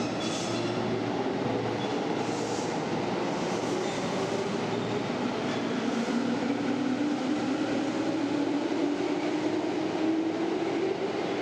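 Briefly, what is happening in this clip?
JR East 205 series 3100 electric commuter train pulling out of an underground station.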